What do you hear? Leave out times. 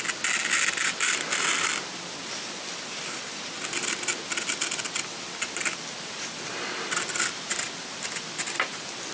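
Freshly sharpened knife blade slicing fine shreds off the edge of a sheet of paper.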